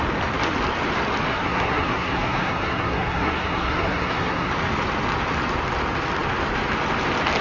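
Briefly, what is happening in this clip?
Steady soft rain, with faint clicks of laptop keys and a computer mouse now and then.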